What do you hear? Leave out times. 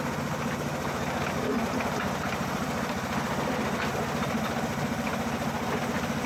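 Engine of a 7 1/4 inch gauge miniature railway locomotive running steadily while the train travels along the line.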